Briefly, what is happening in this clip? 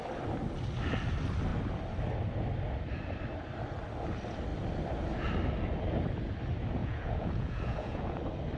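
KTM 300 two-stroke dirt bike engine running while being ridden along a dirt trail, heavily buffeted by wind noise on the microphone.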